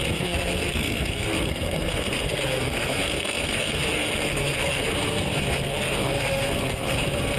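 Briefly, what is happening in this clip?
Onboard sound of a vintage open-wheel race car at racing speed.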